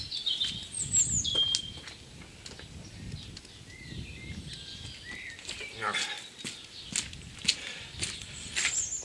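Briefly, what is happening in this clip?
Footsteps and small knocks, irregular and fairly quiet.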